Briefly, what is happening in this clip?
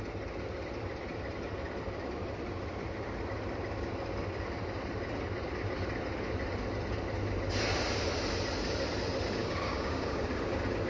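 CFR Class 60 (060-DA/LDE2100) diesel-electric locomotive's Sulzer V12 diesel engine running as the locomotive creeps toward the listener while shunting, growing slowly louder.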